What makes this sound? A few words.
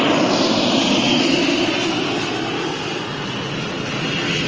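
airplane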